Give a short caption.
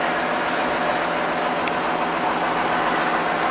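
John Deere 7320 tractor's 6.8 L six-cylinder turbo diesel running, mostly steady.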